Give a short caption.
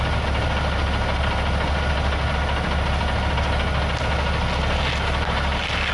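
Ready-mix concrete truck's diesel engine running steadily.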